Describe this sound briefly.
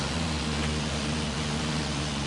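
Piper PA-28-161 Warrior's four-cylinder Lycoming engine and propeller running steadily in flight, heard from inside the cockpit as an even drone.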